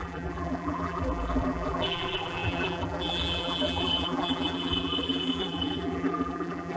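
Street traffic running past, with a vehicle rumbling by about one and a half seconds in. A thin whining tone with several pitches holds over the middle few seconds.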